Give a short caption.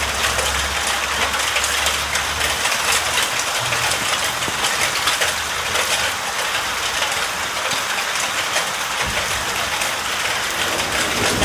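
Heavy rain falling steadily as an even hiss.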